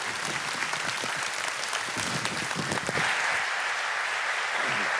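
Congregation applauding, with a few voices mixed in; the clapping grows fuller about three seconds in.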